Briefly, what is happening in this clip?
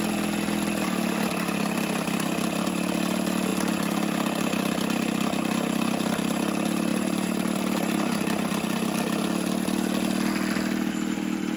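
1981 Johnson 9.9 hp two-cylinder two-stroke outboard running in a test barrel, idling steadily.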